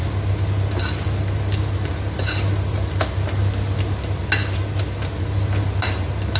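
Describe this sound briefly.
Fork mashing ripe bananas on a ceramic plate.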